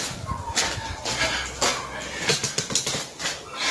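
Handling noise from a phone camera being carried and repositioned: irregular knocks, clicks and rustling, with a low rumble in the middle.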